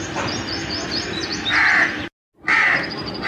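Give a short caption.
A bird calling outdoors: about nine short, harsh calls spaced irregularly, some in quick pairs.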